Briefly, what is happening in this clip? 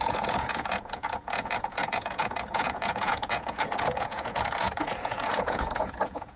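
Plastic wiring connectors on a Ford Focus heater control panel clicking, scraping and rattling as their tabs are prised with a screwdriver and the plugs worked loose by hand. The clicks come irregularly.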